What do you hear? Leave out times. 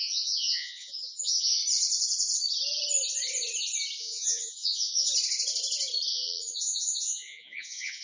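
Several small songbirds singing at once, a dense chorus of quick, repeated high chirps and trills that overlap throughout. A fainter, lower sound comes and goes beneath them.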